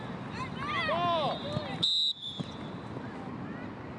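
Children shouting during a flag football play, then a short, loud whistle blast about two seconds in, typical of a referee's whistle stopping the play.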